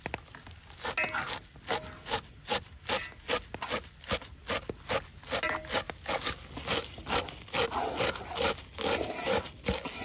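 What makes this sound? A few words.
knife chopping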